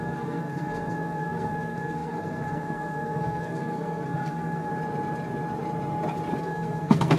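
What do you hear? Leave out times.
Sole treadmill running, its motor giving a steady whine over the hiss of the moving belt.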